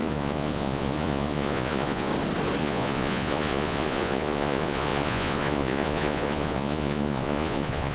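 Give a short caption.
Freefall wind rushing hard over a hand-held action camera's microphone during a tandem skydive: a loud, steady roar of air.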